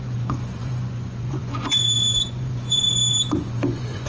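A fire alarm control panel's built-in sounder gives two short, high beeps about a second apart as its buttons are pressed and the alarm is reset. A few faint button clicks and a steady low hum run underneath.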